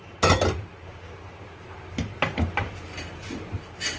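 A non-stick pan set down on a gas stove's metal pan support with a loud clank about half a second in, followed by a few lighter knocks and clinks as it is settled.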